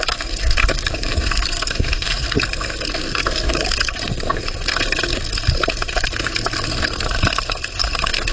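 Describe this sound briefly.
Underwater ambience on a coral reef: a dense, steady crackle of tiny clicks over rushing water noise.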